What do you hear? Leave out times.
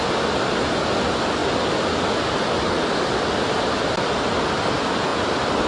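Water pouring over a small dam's spillway: a steady, unbroken rushing.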